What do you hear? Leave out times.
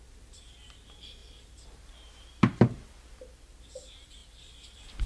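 Hands handling small objects.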